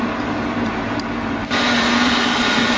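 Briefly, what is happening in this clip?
Metal lathe running, a steady machine hum.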